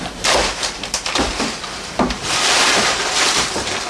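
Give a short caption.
Footsteps knocking on a wooden stage floor with scuffing and rustling through loose paper strewn underfoot: several separate steps.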